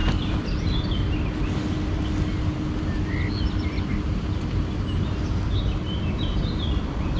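Small birds chirping now and then over a steady low rumble with a faint even hum.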